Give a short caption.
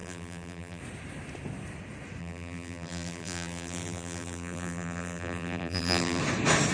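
Freight cars rolling past, a steady rumble of steel wheels on rail.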